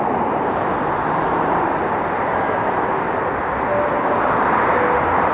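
Steady rush of dense traffic on a multi-lane city highway.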